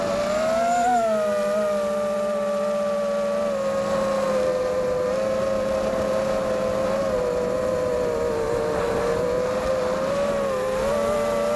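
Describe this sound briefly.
FPV drone's electric motors and propellers whining in flight.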